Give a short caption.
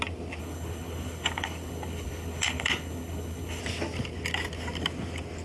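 Plastic Lego bricks of a brick-built pistol clicking and knocking as it is handled.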